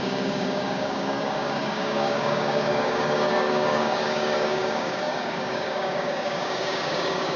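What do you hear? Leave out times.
Twin Pratt & Whitney PT6A turboprop engines of a Beechcraft 1900D running at taxi power: a steady propeller drone made of many layered tones over a turbine hiss. It swells and eases slightly as the aircraft taxis onto the runway.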